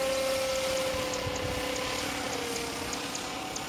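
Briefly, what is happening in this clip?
Small model Magnus-effect aircraft in flight: its motor gives a steady pitched whine that dips and recovers in pitch a few times.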